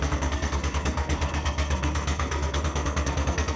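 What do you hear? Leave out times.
Miniature coal-fired steam traction engine running on the road under steam, its exhaust and motion giving a fast, even train of beats over a steady low hum.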